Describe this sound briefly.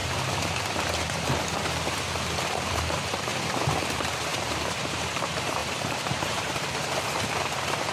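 Steady rain falling on broad leaves of dense tropical vegetation. It is an even patter.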